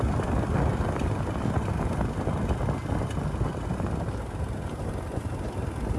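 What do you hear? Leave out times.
Tricycle's motorcycle engine running on the move, with road and wind noise.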